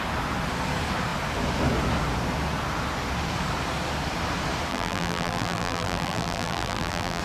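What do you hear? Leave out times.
Steady low mechanical rumble of heavy engines.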